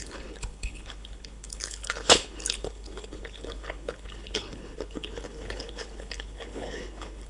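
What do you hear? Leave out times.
Close-miked eating of a saucy seafood boil: wet chewing and mouth sounds, with mussels, potatoes and corn handled in sticky sauce. Scattered sharp clicks run through it.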